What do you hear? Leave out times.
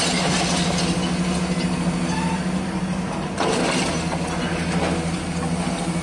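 Demolition excavator engine running steadily while broken concrete rubble clatters and crashes as its long-reach arm works the pile. Several sharp knocks come through.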